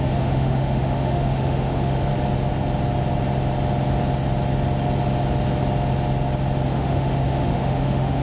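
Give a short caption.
Single-engine light aircraft's engine and two-blade propeller droning steadily in flight: a strong, even low hum with many steady overtones.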